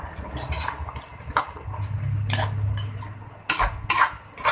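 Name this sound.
ladle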